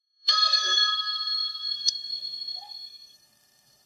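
A mobile phone ringtone: a single bright, bell-like chime starting suddenly about half a second in and ringing away over about three seconds, with a short click partway through.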